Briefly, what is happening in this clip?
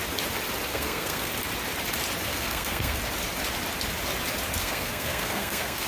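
Steady heavy rain.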